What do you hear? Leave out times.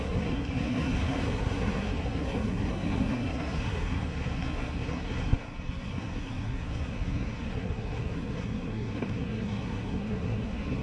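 Kawasaki Ninja ZX-10R inline-four engine running at a steady cruise while riding.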